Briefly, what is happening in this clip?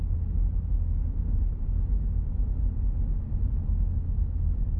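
Steady low rumble of a car cruising on a highway, heard inside the cabin: tyre and road noise with the engine underneath.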